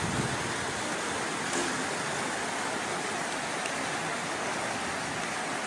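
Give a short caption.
Fast-moving muddy floodwater rushing, a loud steady wash of water.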